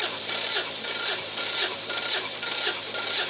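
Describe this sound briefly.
Subaru GC8 STI's flat-four engine being cranked over by the starter for a compression test, with the spark plugs out and the fuel system disabled.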